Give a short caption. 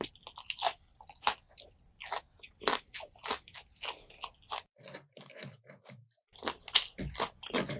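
Close-up chewing of crisp battered deep-fried anchovies, eaten whole with the bones: dense, irregular crunching.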